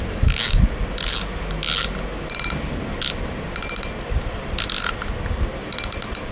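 Penn Spinfisher VI 4500 spinning reel worked by hand at the spool, giving about ten short bursts of rapid ratcheting clicks.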